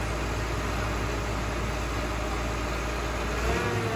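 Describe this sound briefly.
Heavy truck's diesel engine idling steadily.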